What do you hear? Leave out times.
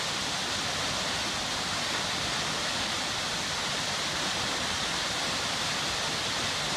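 Toketee Falls, a tall waterfall plunging into a deep pool, making a steady, even rush of falling water.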